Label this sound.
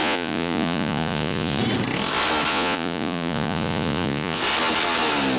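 motorcycle engine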